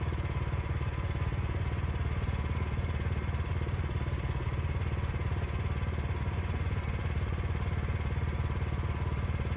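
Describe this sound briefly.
The 9.5 horsepower Kohler gasoline engine of a Wood-Mizer LX25 band sawmill running steadily at an even pitch and level.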